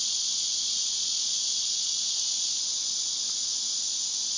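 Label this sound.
cicada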